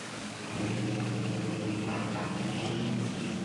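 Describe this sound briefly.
An off-road 4x4 driving up a muddy track and past close by, engine running and tyres churning through mud and water.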